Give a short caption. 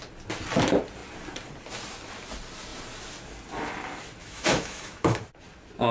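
Groceries being packed by hand into a cardboard box: irregular knocks and thuds of items set against the cardboard, with packages rustling and crinkling.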